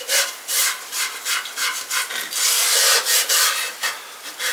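A cloth rag rubbed back and forth along the edge of a wooden bracket, wiping on water-soluble powder stain. It makes a dry rubbing in short strokes, about three a second, with one longer unbroken wipe around the middle.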